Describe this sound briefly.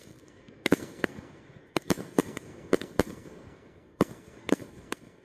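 A Nightcrawler 500-gram fireworks cake firing.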